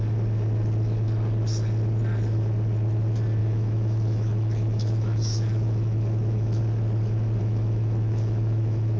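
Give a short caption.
Caterpillar Challenger MT875 tracked tractor's diesel engine running at a steady, unchanging pitch under load as it pulls a loaded land-leveling scraper through sand, heard from the cab. Faint rattles sound over the drone.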